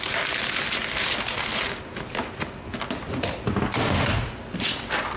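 Brown paper bag crinkling and rustling as it is handled. About four seconds in there is a thud, with a lighter knock just under a second later.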